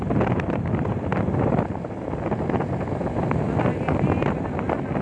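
Wind buffeting the microphone of a phone carried on a moving motorcycle, with steady road and ride noise underneath.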